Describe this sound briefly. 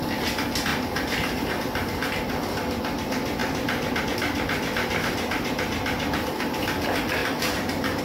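Electric flopping fish cat toy running in a cat's grip.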